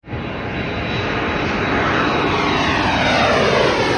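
A rushing engine noise that starts suddenly and grows steadily louder, with its tones sliding downward in pitch as it passes.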